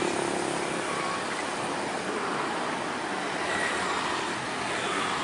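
Roadside traffic passing: an intercity coach, a tank truck and motorcycles, making a steady, even rush of engines and tyres.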